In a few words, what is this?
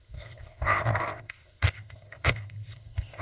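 paintball marker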